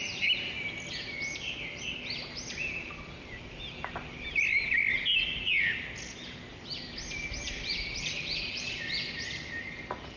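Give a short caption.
A bird singing.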